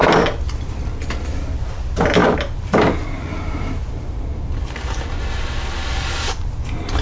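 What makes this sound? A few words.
paintbrush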